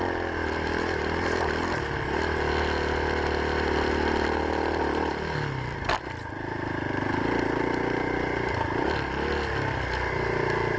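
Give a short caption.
Off-road vehicle engine running hard over a bumpy dirt trail, heard from on board, its revs rising and falling again and again.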